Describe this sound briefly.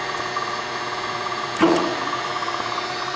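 Chevalier FSG-1228AD surface grinder's electric motors running with the automatic cycle stopped: a steady hum with several pitched tones.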